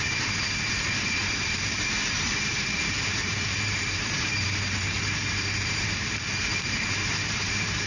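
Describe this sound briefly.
Steady factory machinery noise.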